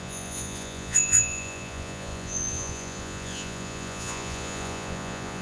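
Busy city street ambience: a steady hum of traffic and idling engines. About half a second in there is a quick run of short, bright metallic pings, the loudest a sharp pair, with one fainter ping soon after.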